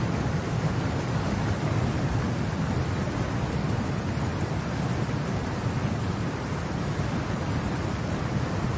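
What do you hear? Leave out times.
Muddy floodwater rushing down a river channel in churning standing waves, a steady, loud roar of water.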